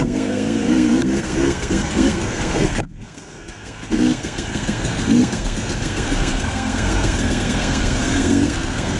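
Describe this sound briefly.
Dirt bike engine being ridden on a trail, revving up and down continually with the throttle.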